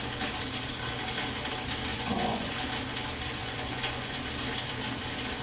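Steady hiss of background noise, with faint rustles and small clicks of hands handling twisted natural hair.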